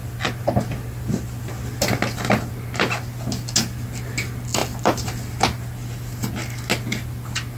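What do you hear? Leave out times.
A cat pawing and clawing at a cloth curtain.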